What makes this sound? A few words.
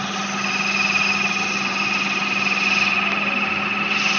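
small motor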